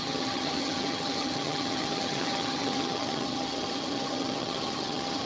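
Steady hum and hiss of a large steel factory hall, with a few constant tones, typical of running wall exhaust fans and ventilation.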